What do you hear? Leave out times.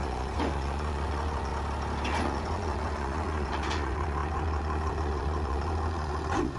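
Dodge Ram pickup's engine running at a steady low idle as the truck creeps down off a trailer, with four knocks and clunks as the wheels roll over the wooden deck and steel ramps.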